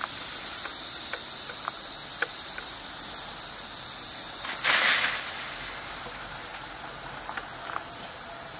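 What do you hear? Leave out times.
Steady high-pitched chorus of forest insects.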